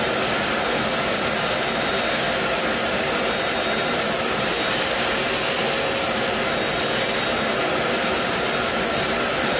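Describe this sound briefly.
Vacuum cleaner running steadily through a long hose: an even rush of air with a steady motor tone under it.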